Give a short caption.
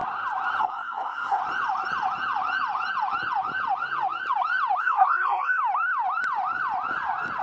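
Police siren on the fast yelp setting.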